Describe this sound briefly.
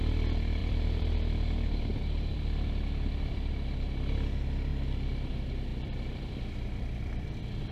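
Honda Rancher ATV's single-cylinder engine running steadily under load as it climbs a loose rocky trail, heard from the rider's seat.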